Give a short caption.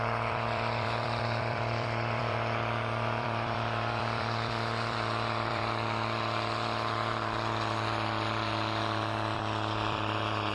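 Case IH Puma tractor's six-cylinder diesel engine running hard under full load while pulling a weight-transfer sled.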